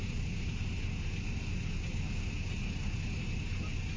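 Steady low vehicle engine hum with a steady higher whine over it, from a slow tow through snow: an Audi 4x4 pulling a truck.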